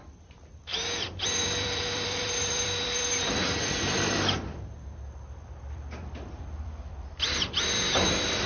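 Power drill running in several separate bursts, each spinning up to a steady whine: a brief one, a run of about three seconds, then two shorter runs near the end.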